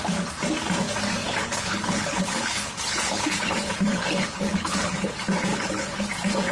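Tequila glugging out of a large 1.75-litre bottle as it is poured into a margarita machine's container, in uneven pulses.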